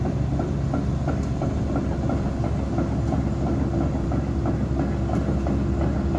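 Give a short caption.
XCMG XE215C hydraulic excavator's diesel engine running steadily with a low hum while the boom and bucket move.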